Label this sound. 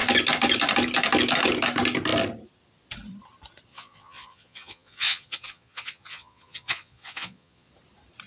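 spoon stirring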